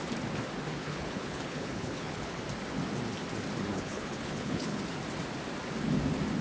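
Heavy rain pouring steadily in a thunderstorm, with a low rumble of thunder building near the end.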